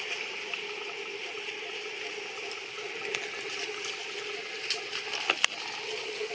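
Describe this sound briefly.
Steady forest background: an even high hiss and a low hum, with scattered light clicks and rustles of branches and leaves.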